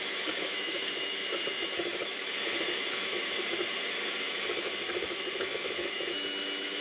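Electric hand mixer running at speed, its twin wire beaters whisking raw egg whites in a bowl: a steady motor whine.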